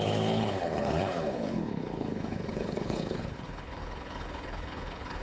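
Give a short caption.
An engine runs fast, dipping in speed a few times.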